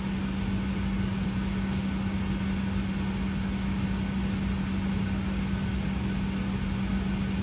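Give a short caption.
Steady cabin drone inside a Boeing 737-800 being pushed back, before its right engine is started: a constant low hum over a rush of air, with a few small clicks.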